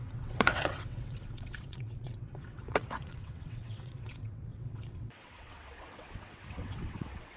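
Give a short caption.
A metal ladle stirring cauliflower florets through liquid in an aluminium pot: sharp clinks of metal on the pot with wet sloshing.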